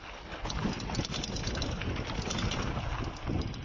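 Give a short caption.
Mountain bike rolling fast down a dirt trail: knobby tyres on dirt and the bike rattling and knocking over rough ground, with heavy wind rumble on the microphone.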